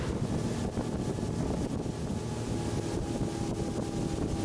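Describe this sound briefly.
A boat's outboard motor running under way, with wind on the microphone and rushing water.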